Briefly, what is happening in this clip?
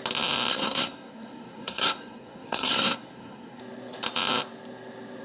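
MIG welder laying short tack and plug welds on a steel plate in a truck cab floor.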